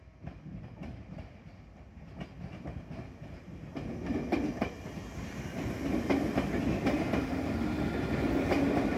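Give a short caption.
Izukyu 8000 series electric train (ex-Tokyu 8000) passing close by. Its wheels click over the rail joints and its motors give a steady whine.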